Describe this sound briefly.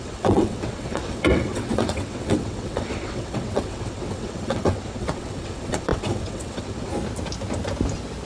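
Sparse light clicks and knocks of kitchen utensils.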